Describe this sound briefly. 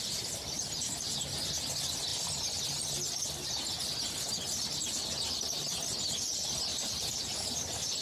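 A dense chorus of many small birds chirping and twittering together in the trees, a constant overlapping high chatter with no pause.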